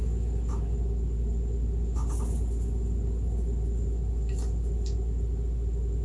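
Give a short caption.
A steady low hum throughout, with faint rubbing and small clicks as hands wipe and handle parts of a sewing machine.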